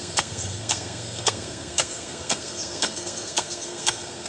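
A long wooden pestle pounding peanuts in a stone mortar: sharp, even knocks about twice a second.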